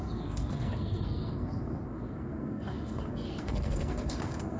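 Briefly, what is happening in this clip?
Small songbirds, sayaca tanagers, flapping and fluttering at a banana feeder.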